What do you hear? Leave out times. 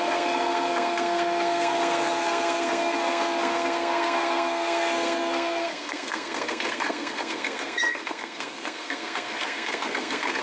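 KiHa 185 diesel railcar's engine and running noise, sped up so its drone sits as high steady tones that slide slightly downward.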